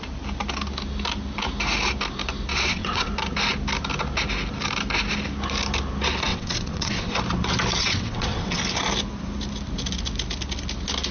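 Paper snips cutting through a sheet of patterned card-making paper along a curve: a run of faint, irregular snips and scrapes that thin out about nine seconds in.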